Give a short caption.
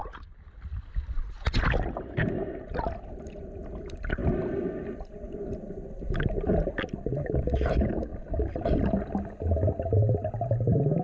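Muffled water noise picked up by a camera held underwater: gurgling and sloshing with many scattered clicks and knocks.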